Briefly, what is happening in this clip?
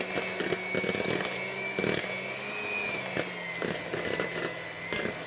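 A few small knocks as an egg is cracked over a stainless steel bowl.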